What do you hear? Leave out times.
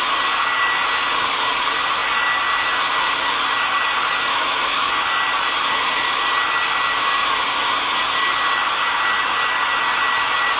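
Handheld hair dryer running steadily, a rush of air with a steady high whine, blowing on wet chalk paste to dry it.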